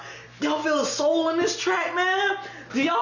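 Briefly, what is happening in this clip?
Vocals from a hip-hop track playing back: a voice singing or rapping in phrases, with two short pauses.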